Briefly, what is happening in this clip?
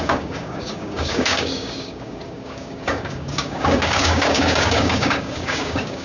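Plastic bag rustling and short knocks as bass are tipped from a bag into a plastic weigh basket on a scale.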